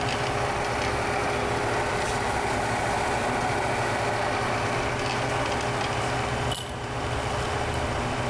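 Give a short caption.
Bridgeport EZ-Trak DX CNC knee mill running under power: a steady motor hum with a whine.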